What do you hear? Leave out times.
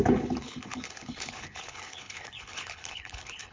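Helmet-box extras being handled.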